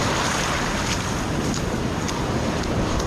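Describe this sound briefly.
Surf breaking and washing up a beach, a steady rush of waves with wind on the microphone.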